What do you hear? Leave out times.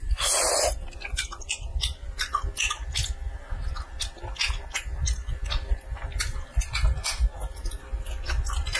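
Close-miked wet chewing and mouth smacking, with many small lip and tongue clicks, from someone eating rice and chicken curry by hand.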